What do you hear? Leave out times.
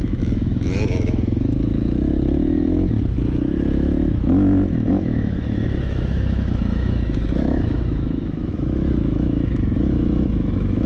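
Dirt bike engine running under way, recorded on the moving bike, its revs rising and falling as the throttle is worked. A few brief knocks are heard.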